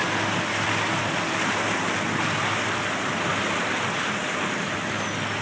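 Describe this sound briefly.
Motorboat under way towing a tube: a steady engine hum under the rush of its churning wake water.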